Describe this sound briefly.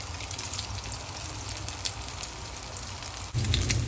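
Fish cutlets shallow-frying in hot oil in a cast-iron skillet: a steady sizzle of fine crackling pops.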